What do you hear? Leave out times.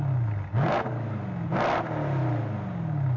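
Mercedes-Benz W212 E500's V8 through a MEC Design stainless-steel aftermarket exhaust, in its loud "Earthquake" sound version. It is revved in a series of sharp blips while standing still, each falling back to a deep idle, in two groups.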